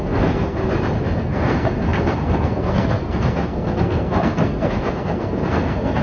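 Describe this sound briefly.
Freight train of coil steel cars rolling past: a steady rumble of steel wheels on the rails with a continuous clickety-clack as the wheels pass.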